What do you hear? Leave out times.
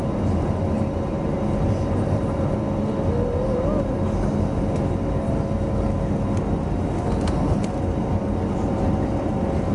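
Steady engine drone and rumble inside the cabin of an Airbus A321neo airliner as it taxis and lines up on the runway before take-off, with a faint steady hum over the low roar.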